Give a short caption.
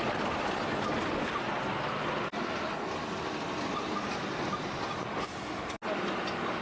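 Steady, loud engine and road noise inside the cab of a moving truck.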